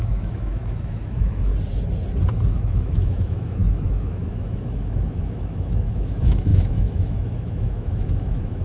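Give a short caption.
Road and engine noise of a car driving on snowy streets, heard from inside the cabin: a steady low rumble.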